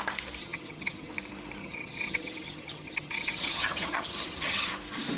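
A sheet of white paper being handled and folded by hand: rustling and sliding as it is smoothed flat on the table, with a few sharp crackles.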